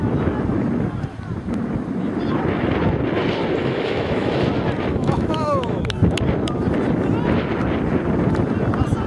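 Wind buffeting the camera microphone with a steady rumble, over distant shouting from players on an open football pitch. The shouts are loudest about five to six seconds in, around a goalmouth scramble, with a few sharp knocks.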